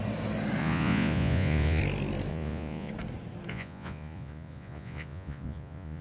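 A passenger jeepney driving past close by: its engine noise swells over the first two seconds and fades by about three seconds in. A few light clicks follow.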